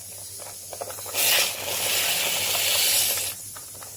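Sugar poured from a bowl into a pot of simmering milk and vermicelli: a steady hiss lasting about two seconds that then stops, after a few faint taps.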